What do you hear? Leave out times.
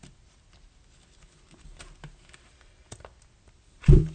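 Hands handling packaging: soft crinkles and rustles of a paper card and plastic wrap, with small ticks.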